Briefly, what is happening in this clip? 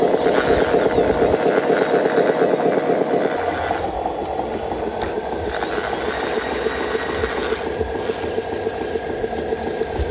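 Simulated diesel truck engine sound from a radio-controlled model truck, running steadily at idle with a fast rattling knock.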